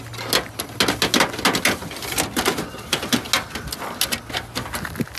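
Thin aluminium foil pans of a home-made smoker handled with work gloves: a run of irregular crinkles, taps and clicks.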